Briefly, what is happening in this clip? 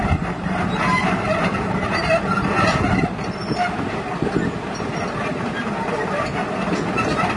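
Komatsu PC200 crawler excavator travelling on its steel tracks: the track links clank and squeal over the diesel engine. It grows louder as it comes closer.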